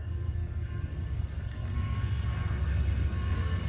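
BNSF GE ES44AC diesel freight locomotive approaching, a steady low rumble slowly growing louder.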